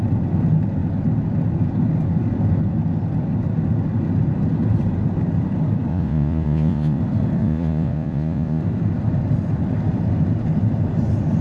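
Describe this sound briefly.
Steady low rumble of a car driving at speed, heard from inside the car, with a double-stack intermodal freight train rolling alongside.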